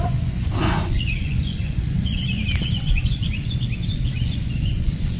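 Outdoor ambience of small birds twittering in quick chirps from about one and a half seconds in, over a steady low rumble of wind and a steady high hiss. A brief rustle comes about half a second in.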